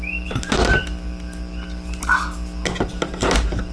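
Handling noise from a micro FPV drone and a lighter as heat-shrink tubing is shrunk over the antenna: a few sharp clicks and knocks, the loudest just under a second in, over a low steady hum.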